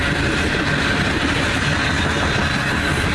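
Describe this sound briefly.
Loaded coal hopper cars of a freight train rolling past, a steady rolling rumble of steel wheels on rail with a thin, steady high-pitched ring above it.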